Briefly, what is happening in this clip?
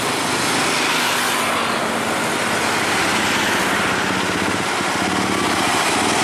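Busy road traffic passing close by: cars, motorcycles and a Mitsubishi Canter light truck, a steady mix of engine and tyre noise that swells and eases as vehicles go past.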